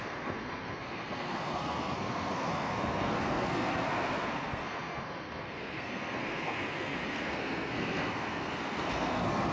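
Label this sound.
ocean waves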